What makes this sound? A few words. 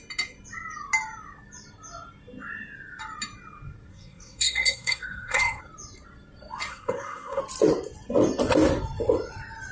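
bicycle chainring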